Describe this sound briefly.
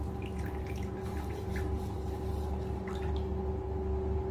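Water poured from a small clay cup into a miniature clay pot, trickling and dripping in small irregular splashes.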